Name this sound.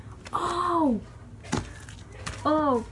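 slime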